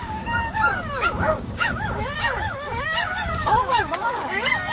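A litter of three-week-old German shepherd puppies whining and yelping together, many short rising-and-falling cries overlapping without a break.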